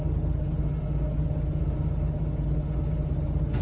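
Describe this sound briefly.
Scania L94UB city bus's DC9 five-cylinder diesel idling steadily, heard from inside the passenger cabin while the bus stands still.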